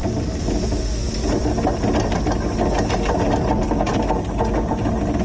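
Linde H20 EVO forklift's engine running steadily while pushing snow, with a rapid rattling clatter in the middle.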